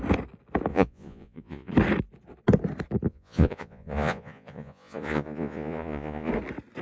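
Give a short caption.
Cardboard packaging being worked open by hand: irregular scraping, rubbing and crackling strokes.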